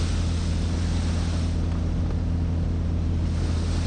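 Fishing boat's engine running with a steady low drone, over an even hiss of wind and water.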